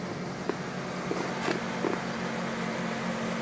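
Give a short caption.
Steady low mechanical hum with several held pitches, over a background haze, with scattered light clicks.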